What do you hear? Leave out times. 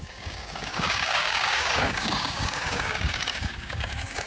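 Traxxas X-Maxx RC monster truck driving on the grass under an 8S motor, its drivetrain running on damaged diff crown and pinion gears.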